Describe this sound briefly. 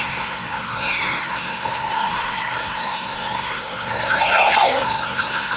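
Rainforest ambience.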